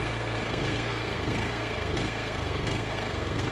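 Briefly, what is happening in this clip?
Honda GX340 single-cylinder engine running without load, no pulley fitted on its crankshaft, started after sitting a couple of weeks.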